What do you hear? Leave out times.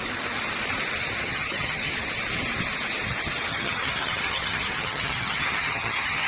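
Steady hiss of falling water splashing.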